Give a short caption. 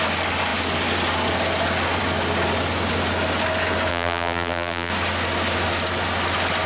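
Home-made wood chipper running steadily under load while branches and pieces of wood are fed into its spiked feed roller and chipped.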